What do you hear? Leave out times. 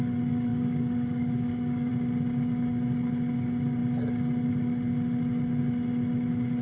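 Countertop air fryer running.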